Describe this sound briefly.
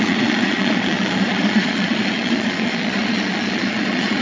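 Electric cylinder (reel) lawn mower running.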